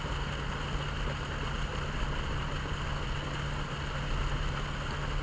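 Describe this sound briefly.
Water gushing steadily out of the open top of a white PVC riser and splashing onto muddy ground as a main line is flushed, with a steady low rumble.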